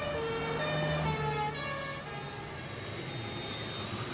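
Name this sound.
siren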